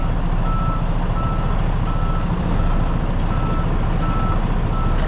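Truck reversing alarm beeping steadily, about three beeps every two seconds, over the low rumble of the semi truck's running diesel engine while it backs up.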